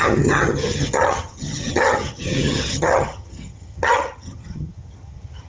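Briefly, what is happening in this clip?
Dog barking repeatedly, about eight or nine barks in quick succession.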